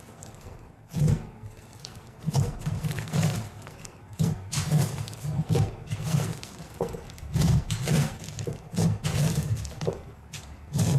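Fluffy pink slime with foam beads being squeezed and pressed by fingers, giving irregular sticky pops and crackles, several a second, starting about a second in.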